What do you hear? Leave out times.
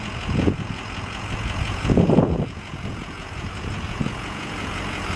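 Ford 6.0-litre V8 diesel idling steadily while the tow truck's hydraulic wheel lift is run out and lowered. Several louder knocks from the moving lift come through.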